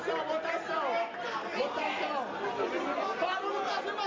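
Crowd chatter: many voices talking and calling out over one another at once, steady throughout.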